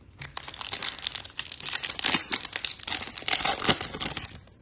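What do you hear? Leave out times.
Plastic trading-card pack wrapper crinkling and tearing as a pack is opened.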